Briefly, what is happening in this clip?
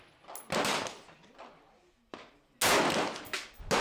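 Gunshots on an outdoor firing line, an AR-style rifle among them.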